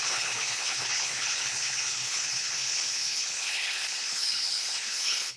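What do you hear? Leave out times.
Compressed-air blow gun blasting air through a split in a garden hose, the jet sucking rust and sand up out of a generator's fuel tank and out the top of the hose.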